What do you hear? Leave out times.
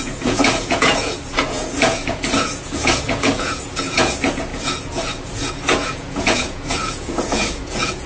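Wooden spatula stirring split moong dal roasting in a pan.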